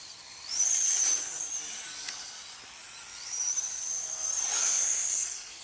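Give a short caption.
Radio-controlled rally cars' motors whining high, the pitch rising as they accelerate and falling as they ease off, several times over, loudest in two short bursts.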